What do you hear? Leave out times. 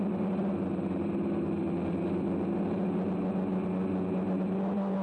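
DJI quadcopter drone's motors and propellers buzzing steadily in flight, a continuous hum whose pitch wavers slightly.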